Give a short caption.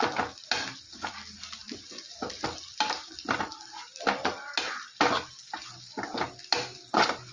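A spoon or spatula scraping and knocking in a pan as torn leftover rotis are stirred with spices in hot oil, over a steady sizzle of frying.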